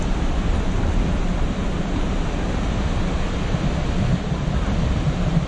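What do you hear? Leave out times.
Steady, loud rush of water from Upper Mesa Falls, a large waterfall on the Henrys Fork, pouring over its ledge, an even unbroken noise heavy in the low end.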